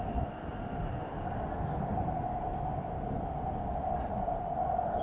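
Subway train running between stations, heard from inside the passenger car: a steady rumble of wheels on track with a sustained high whine over it.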